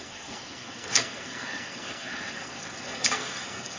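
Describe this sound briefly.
Vegetables frying and sizzling in a kadai.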